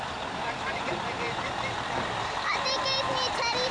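Scania lorry towing a parade float, its engine running as it rolls slowly past, over a steady background of street and crowd noise. About three seconds in, a voice calls out briefly.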